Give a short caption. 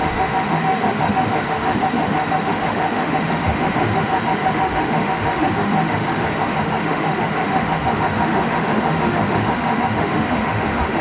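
A steady machine hum and whir with a constant high-pitched tone running through it, unchanging throughout.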